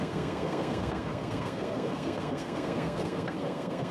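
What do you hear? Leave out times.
Miniature railway train running along the track: a steady rumble of wheels with dense clicking and rattling over the rail joints, and a few brief faint squeaks.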